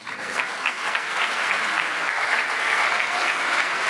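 Audience applauding: the clapping starts at once and builds over about a second to a steady, dense applause.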